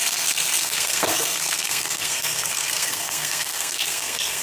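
Chopped onion, ginger, garlic and green chilli sizzling steadily in hot oil in a kadai, with soy sauce, vinegar and chilli tomato sauce just added. One short knock about a second in.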